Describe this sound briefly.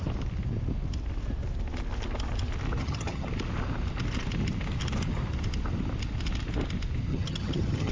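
A mountain bike riding a trail: heavy wind noise on the microphone over a steady low rumble, with frequent sharp clicks and rattles from the bike.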